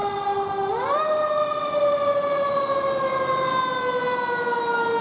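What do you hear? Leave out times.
Pierce fire engine's diesel engine pulling away and gaining speed.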